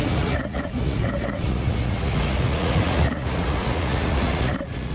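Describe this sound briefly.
Twin-engine jet airliner's engines passing low overhead.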